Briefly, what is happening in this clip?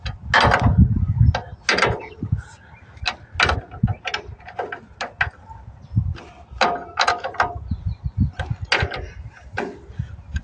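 Irregular metallic clicks and clinks of an L-shaped socket wrench being turned and reset on the oil pump's mounting bolts on a diesel engine crankcase, in short bursts of a few ticks each.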